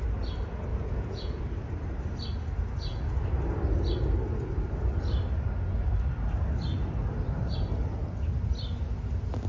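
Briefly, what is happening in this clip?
Twin-engine jet airliner climbing away after takeoff.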